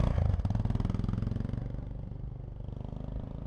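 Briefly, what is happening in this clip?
Single-cylinder motorcycle engine of a Hero Impulse fitted with a Karizma engine, pulling away and revving, its pitch rising and falling through the gears.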